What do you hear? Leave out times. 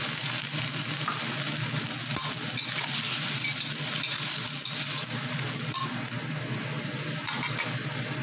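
Long beans stir-frying in a stainless steel wok, sizzling steadily, with a metal spatula clinking and scraping against the pan a few times. A steady low hum runs underneath.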